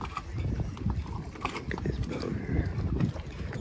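Dockside harbour ambience: scattered light clicks and creaks over a low, uneven rumble.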